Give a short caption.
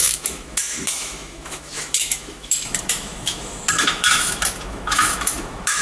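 Hand ratchet clicking in quick runs as bolts on a Subaru EJ22 boxer engine's aluminium crankcase are turned.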